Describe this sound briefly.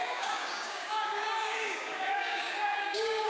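Basketball being dribbled on a hardwood gym floor during live play, with spectators and players talking and shouting in the gym.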